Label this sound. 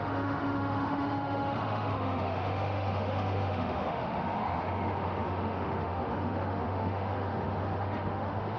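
traffic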